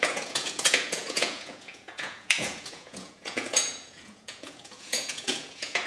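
Screwdriver levering and tapping against a vertical blind's metal headrail and L bracket: a quick run of metallic clicks, knocks and scrapes, with one short ringing clink about three and a half seconds in.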